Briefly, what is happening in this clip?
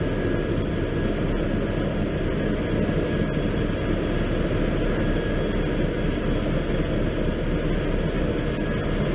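Loud, steady engine-room din of a cargo ship's running machinery beside its auxiliary diesel generator sets: a dense, unbroken rumble with a thin steady whine on top.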